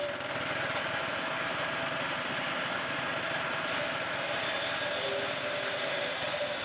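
Homemade table saw (resaw) running steadily with a held whine, its circular blade ripping a thin strip of wood lengthwise.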